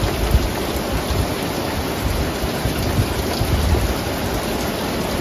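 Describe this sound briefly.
Steady rain pouring down, heard from under a porch roof, with occasional louder low thuds.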